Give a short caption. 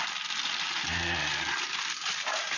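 Plastic zip-top bag crinkling as shredded cheese is shaken out of it into a frying pan, over a steady sizzle from the pan.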